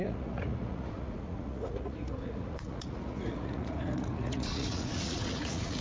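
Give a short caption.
Eggs frying on a hot flat-top griddle.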